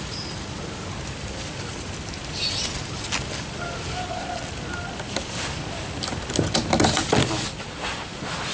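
A caged puter (Barbary dove) flapping its wings as it jumps off its perch: a quick run of about five sharp wingbeats and knocks about seven seconds in.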